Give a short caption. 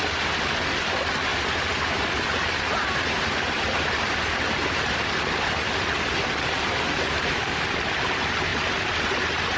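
Steady rush of splashing water in a shallow tank crammed with baby catfish, the fry churning the surface and water running in from an inlet pipe.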